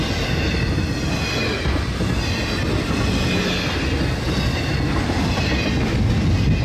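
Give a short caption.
BNSF intermodal freight train's loaded container and trailer cars rolling past close by, a steady heavy rumble and rail clatter of the wheels with a high, wavering whine over it.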